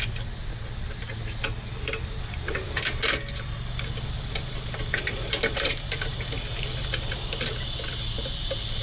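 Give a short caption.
Small metal parts clicking and clinking as a carburetor and its throttle linkage are handled and fitted onto a small engine, in scattered short clicks over a steady low rumble.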